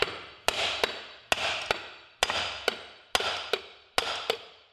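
Hammer blows on the end of the crankshaft of a Peugeot Speedfight 2's air-cooled two-stroke engine, driving the crankcase halves apart. A steady run of about fifteen strikes, a hard blow followed by a lighter one less than half a second later, the pair repeating a little faster than once a second, each ringing briefly.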